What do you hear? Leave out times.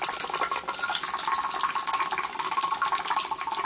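Wet sponges being squeezed and wrung in a bowl of soapy water and cleaning liquid, with squelching and sloshing as suds and water run out. Several short takes follow one another with abrupt changes between them.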